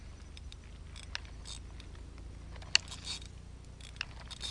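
Fishing reel on a slingshot being wound in, a steady low whir with scattered light clicks.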